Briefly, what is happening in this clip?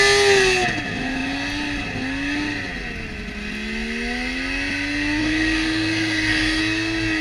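Yamaha snowmobile engine revving and easing off again and again as it rides through powder.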